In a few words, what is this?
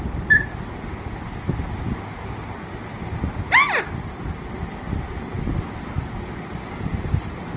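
parakeet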